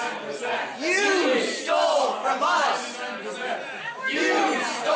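A crowd of protesters chanting a slogan in unison, loud shouted phrases repeating about every one and a half seconds.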